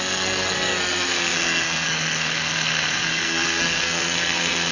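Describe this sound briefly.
HobbyZone Champ micro RC plane's electric motor and propeller running in flight, heard close up from a camera mounted on the plane, a steady whine over a hiss of rushing air.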